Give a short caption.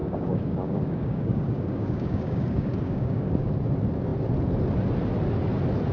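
Falcon 9 rocket's nine Merlin engines roaring during the climb just after liftoff.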